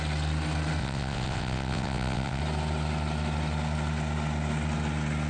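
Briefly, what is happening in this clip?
Kubota combine harvester's diesel engine running steadily under load while pulling stuck rice carts out of the mud.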